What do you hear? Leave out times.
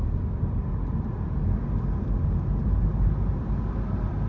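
Car driving, a steady low rumble of engine and tyres on the road.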